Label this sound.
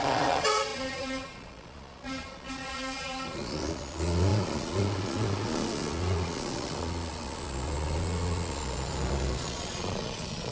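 truck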